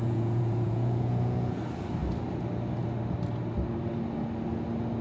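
Honda Civic Type R FL5's turbocharged 2.0-litre four-cylinder engine running at a steady cruise, heard inside the cabin as an even drone over road noise.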